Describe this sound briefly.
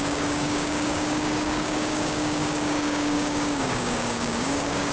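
Onboard sound of a Parkzone electric RC warbird in flight: wind rushing over the camera's microphone, with a steady propeller-and-motor hum underneath.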